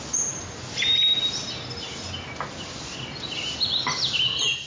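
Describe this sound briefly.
Whole spices dropped into hot oil in a stainless steel kadai: a few light taps.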